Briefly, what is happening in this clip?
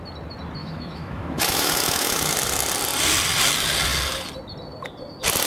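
Garden birds chirping and singing throughout, with scattered knocks and clicks of tools on the track and concrete.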